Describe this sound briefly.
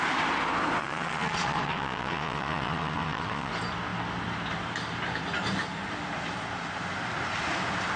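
Road traffic on a city street: cars and a van driving past, with tyre noise swelling and fading as each passes and engine hum rising and falling underneath.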